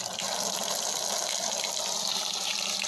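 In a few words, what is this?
water tap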